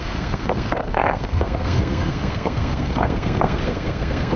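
Wind buffeting the microphone of a phone mounted on a moving Suzuki Avenis 125 scooter: a loud, steady low rumble with riding noise underneath.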